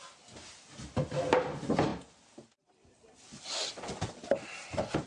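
Wooden knocks, thuds and scrapes of MDF boards being handled and set down on a workbench, in two clusters with a short break between.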